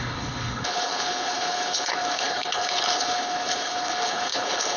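Workshop sound played back at six times speed: a steady high-pitched hum with scattered sharp metallic clicks and ticks from aluminum parts and tools being handled, starting about a second in.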